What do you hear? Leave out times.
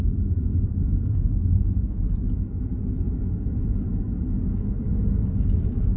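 A car driving, heard from inside the cabin: a steady low rumble of engine and road noise.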